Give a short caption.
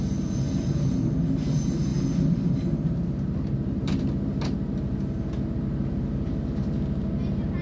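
Inside an ÖBB class 5047 diesel railcar on the move: the diesel engine hums steadily over the rumble of the wheels on the track.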